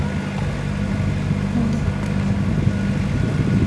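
An engine running steadily at idle, a low even drone, with light knocks of lumber being handled on the slab.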